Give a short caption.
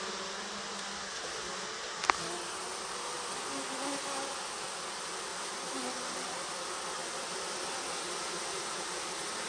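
A dense mass of honey bees buzzing steadily at close range inside a hive box: a newly caught after-swarm.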